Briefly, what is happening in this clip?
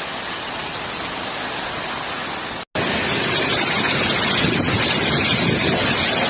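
Hailstorm.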